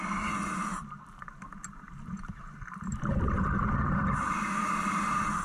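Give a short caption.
Muffled underwater noise picked up by a diving camera.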